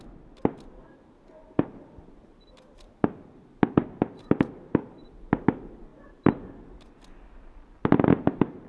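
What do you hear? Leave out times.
Aerial fireworks display.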